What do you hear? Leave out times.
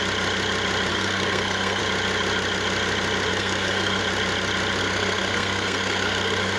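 Mercedes-Benz 2.7 CDI inline-five common-rail diesel engine idling steadily, heard close over the open engine bay.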